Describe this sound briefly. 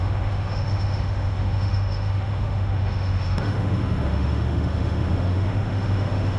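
Diesel engine of heavy earthmoving machinery running steadily.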